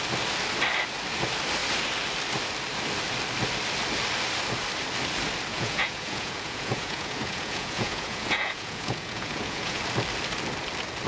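Heavy rain beating on a moving vehicle, a loud steady hiss with many scattered sharp drop hits.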